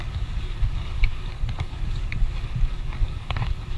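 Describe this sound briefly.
Wind buffeting the microphone and road rumble while riding a bicycle, with scattered small clicks and rattles.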